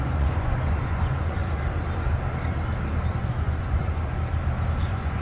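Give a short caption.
Steady low outdoor rumble, without clear events.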